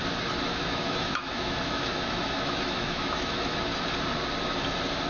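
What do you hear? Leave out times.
Steady hum of a fan motor, holding a few fixed tones, with scattered sharp clicks and knocks of utensils or cookware at the stall.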